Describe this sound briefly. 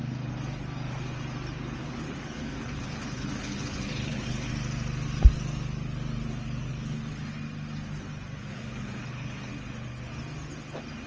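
Steady low motor hum.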